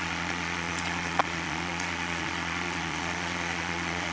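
A steady low hum, even and unbroken, over a faint background of room noise, with one short sharp click about one and a half seconds in.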